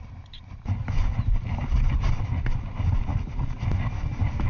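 Uneven low rumble of wind and handling noise on the camera's microphone while walking across grass, with scattered soft knocks like footsteps. It starts suddenly about a second in.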